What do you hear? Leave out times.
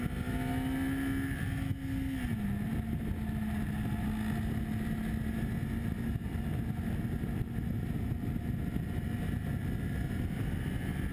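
Sport motorcycle's engine heard onboard at track speed under heavy wind noise on the camera microphone.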